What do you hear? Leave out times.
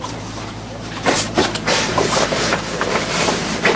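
A padded fabric bag holding towing mirrors being pushed and shuffled into a caravan's plastic front locker: rustling and scraping, with several knocks as it bumps against the other gear. A steady low hum runs underneath.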